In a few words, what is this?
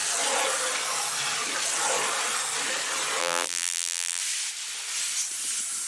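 hose spray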